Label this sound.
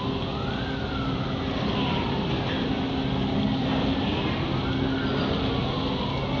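siren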